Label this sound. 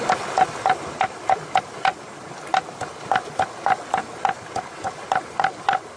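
knocking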